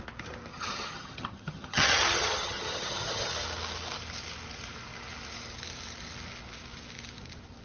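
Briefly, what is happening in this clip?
Uncooked rice grains poured into a plastic rice container.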